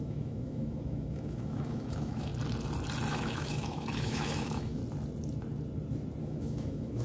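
Water poured from above into a saucepan of cut grapefruit pieces, the stream splashing for about two seconds a little before halfway through. A short knock near the end.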